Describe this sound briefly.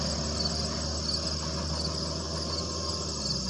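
Field insects chirping steadily in a high, rapidly pulsing trill.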